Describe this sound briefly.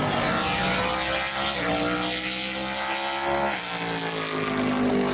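Morgan-Nissan LMP2 prototype's V8 racing engine at speed on track. Its note drops in pitch again and again.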